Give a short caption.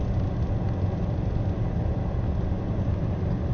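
Steady low hum of a running ventilation fan.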